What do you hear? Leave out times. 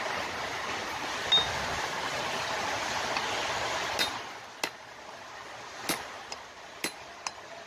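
Hammer driving a wooden wedge into the eye of a hewing hatchet to lock the head onto its new handle.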